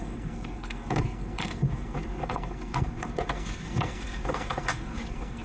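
Irregular sharp clicks and knocks from about half a second in to near the end: hard plastic parts of a Lutos pressure washer's housing being handled and worked loose during disassembly.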